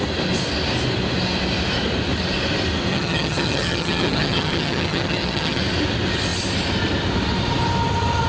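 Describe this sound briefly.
Loaded covered hopper cars of a freight train rolling past close by: steady wheel-on-rail rumble with clicking over the rail and a faint high squeal from the wheels.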